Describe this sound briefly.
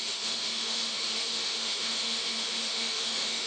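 Small push-down personal blender running, blending yogurt and milk into lassi.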